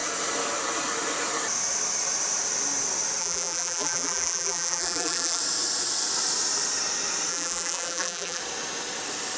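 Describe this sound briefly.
Plasma torch of a Tormach 1300PL CNC plasma table cutting steel plate: a steady high hiss of the arc and its air jet, stepping abruptly louder and softer a few times.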